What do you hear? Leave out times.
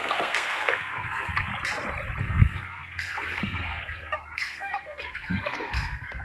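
Small waves lapping and washing up on a sandy shore, a steady wash of water.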